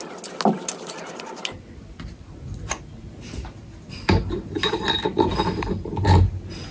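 Microscope parts being handled: a single sharp knock about half a second in, then rubbing and clinking as the microscope body is fitted into its holder, with a heavier thud near the end.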